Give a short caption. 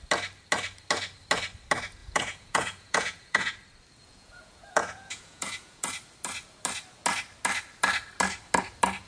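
A hammer driving nails into a wooden crossbeam.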